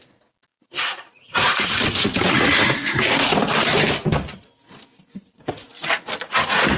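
Plastic side panel of a generator being handled: scraping and rattling with small clicks, in irregular bursts, the longest lasting about three seconds from about one and a half seconds in.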